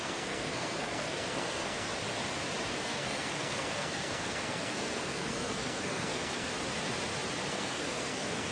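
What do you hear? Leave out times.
Bigăr waterfall pouring over moss-covered rock into a fast, muddy river: a steady, unbroken rush of falling water.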